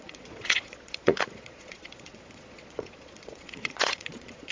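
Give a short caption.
Underwater sound: a handful of sharp, irregularly spaced clicks and cracks over a faint steady hiss.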